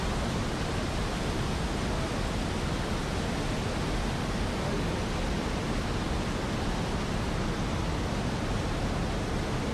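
Falling water of a Niagara waterfall, a loud, unbroken rush, heaviest in the low range.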